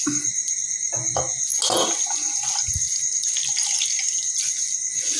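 Water squeezed by hand from boiled urad bean leaves, dripping and spattering into a steel plate in a few small splashes, the loudest about two seconds in.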